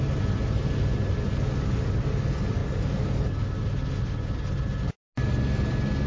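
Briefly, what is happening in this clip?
Helicopter rotor and engine noise heard from inside the cabin.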